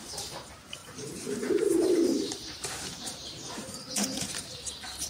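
A dove cooing, one low coo about one and a half seconds in, the loudest sound here. A sharp click about four seconds in, from hands handling the plastic bottle and drip set.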